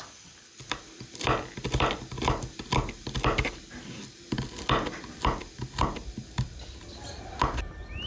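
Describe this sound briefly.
A kitchen knife chopping walnuts on a wooden cutting board.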